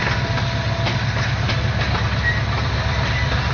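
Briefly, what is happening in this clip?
Bangladesh Railway intercity passenger coaches rolling past on the track.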